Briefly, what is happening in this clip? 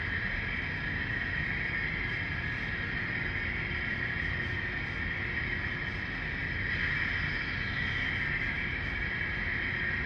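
Model train running along the track: a steady high whine from the locomotives' electric motors and gearing over a low rolling rumble of wheels on rail.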